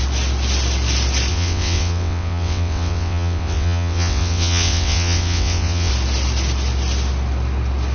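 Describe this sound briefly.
Steady low hum under a constant background noise, with intermittent soft rustling of plastic food-prep gloves as dough balls are rolled by hand and set on a baking tray.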